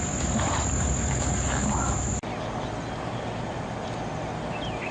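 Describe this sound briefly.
Outdoor ambience with an insect's steady high-pitched drone and rustling steps through grass.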